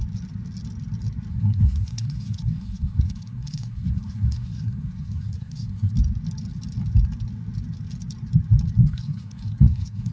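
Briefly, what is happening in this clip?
Road noise heard from inside a moving car.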